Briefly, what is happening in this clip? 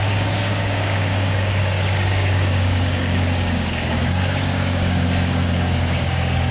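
Engine of a Wacker Neuson 1501 dumper running steadily at low speed while it is driven slowly up a loading ramp onto a truck.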